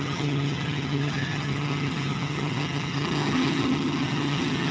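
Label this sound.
motorcycle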